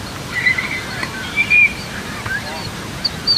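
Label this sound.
tennis ball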